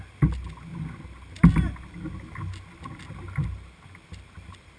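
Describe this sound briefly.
River water rushing around a canoe in whitewater, with paddle strokes splashing and occasional short knocks.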